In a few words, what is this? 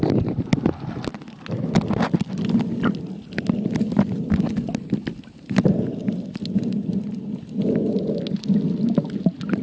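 water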